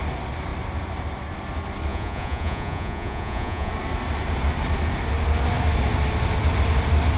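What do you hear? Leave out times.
Snowmobile running along at speed, its engine note wavering up and down a little over a steady low rumble and rushing noise, with a few small knocks from bumps in the trail.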